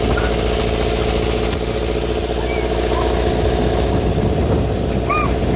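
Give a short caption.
Vehicle engine running steadily as it drives slowly along a dirt track.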